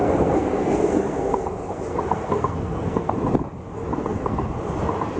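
An Indian Railways express hauled by a WAP-4 electric locomotive passes close at speed: a loud, steady rush of wheels on rail as the blue coaches go by. Rapid clickety-clack comes in groups of two or three as the bogies cross the rail joints.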